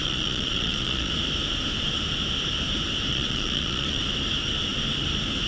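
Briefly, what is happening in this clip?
Chorus of frogs in nearby rice paddies at night, a steady unbroken high-pitched calling that never swells or fades.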